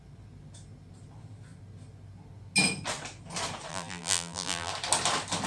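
Plastic cocoa-powder bag crinkling loudly as it is folded shut, for about three seconds starting halfway through, after a few faint ticks.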